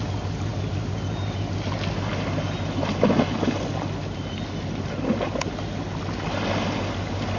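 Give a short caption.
Wind gusting on the microphone over choppy river water, a steady rushing noise that swells in gusts, with a constant low hum underneath and two faint clicks.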